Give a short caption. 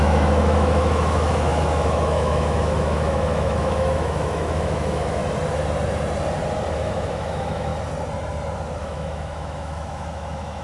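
Tractor pulling a Väderstad seed drill through the field passes close by: a steady engine drone with the drill working the soil.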